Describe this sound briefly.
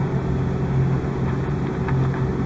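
Steady low hum, like a motor or appliance, running under faint small clicks and rustles of thin wires being twisted by hand.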